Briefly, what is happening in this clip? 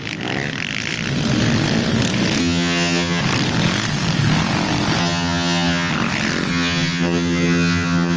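Several racing quad bikes' engines running together, revving up and down.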